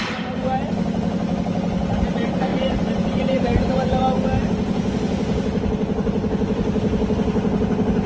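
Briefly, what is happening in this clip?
Stainless-steel ribbon blender running: its electric motor and turning ribbon agitator give a steady hum.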